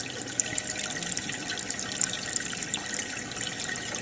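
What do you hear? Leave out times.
Aquarium air stone bubbling: a steady stream of air bubbles rising and breaking at the water surface, with many small pops and trickles.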